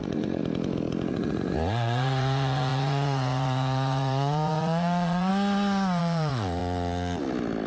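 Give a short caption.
Two-stroke petrol chainsaw running and revving.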